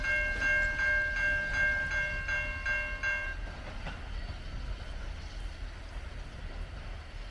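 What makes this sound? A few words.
level crossing bell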